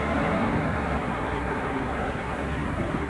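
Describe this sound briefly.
Motorcycle running through city traffic.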